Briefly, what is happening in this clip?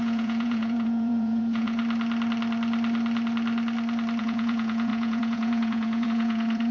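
Graupner 5000 twin-cylinder model steam engine running fast, a rapid even patter of exhaust beats over a steady hum, as its cylinders clear of condensate and it picks up speed.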